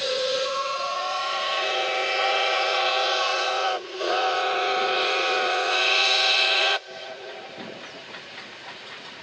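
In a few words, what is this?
steam locomotive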